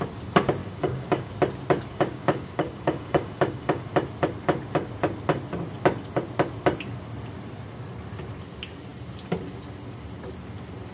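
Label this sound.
frying pan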